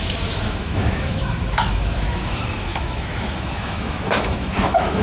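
A few light clicks and knocks, one about two seconds in and another a little past four seconds, as plastic toy cups and containers are handled on a tiled floor.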